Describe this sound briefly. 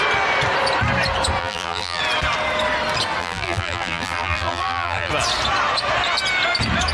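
Arena sound of a live NBA basketball game: crowd noise, sneakers squeaking on the hardwood court and the ball bouncing.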